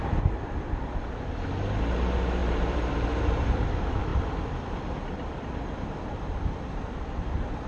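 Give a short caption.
Steady rush of wind and urethane longboard wheels rolling on asphalt during a downhill run.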